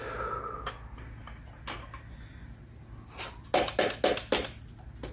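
Hammer striking the end of a long screwdriver wedged into a cast-iron Pontiac 350 V8 block: four quick, sharp taps about four a second, starting a little past halfway. The blows are knocking a cap loose during the teardown.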